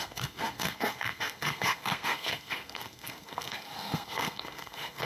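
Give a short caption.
Scissors cutting open a padded paper mailer: a quick run of short snips with crinkling paper.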